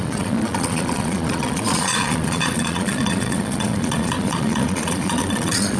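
Light taps and clicks of a pen or marker writing, with one louder tap about two seconds in, over a steady low hum.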